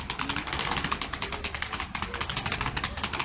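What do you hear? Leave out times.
Small plastic wheels of a rolling school backpack clattering over interlocking paving blocks: a fast, uneven stream of clicks as the wheels cross the joints.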